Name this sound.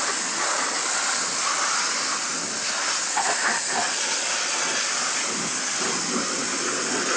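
pressure washer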